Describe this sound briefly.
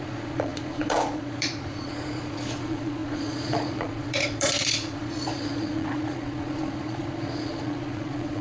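Metal tire iron clinking, knocking and scraping against the metal rim of a Xiaomi M365 scooter wheel as a tire is levered onto it. The clicks and knocks are irregular.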